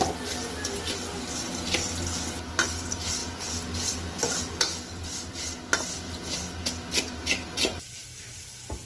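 Dry Maggi noodles being stirred and turned in a little hot oil in an aluminium kadai with a metal spatula: repeated scraping and clicking of the spatula on the pan over a light sizzle, with a steady low hum underneath. The stirring stops about seven and a half seconds in.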